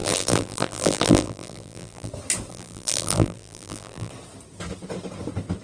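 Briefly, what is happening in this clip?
A cardboard Nerf blaster box being worked open by hand: irregular scraping, rustling and small knocks of cardboard.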